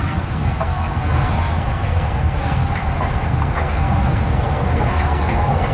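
Distant steam train rolling past: a steady low rumble. Short high chirps come over it at irregular intervals.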